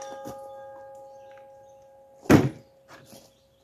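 A single .40 S&W Glock 22 pistol shot about two and a half seconds in, over the fading metallic ring of a struck steel target.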